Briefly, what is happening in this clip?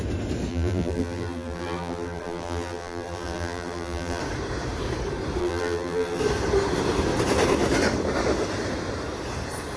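Freight locomotive air horn sounding for a grade crossing: a long blast, a brief break.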